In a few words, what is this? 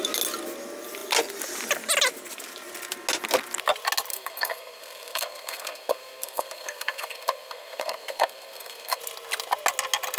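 cordless drill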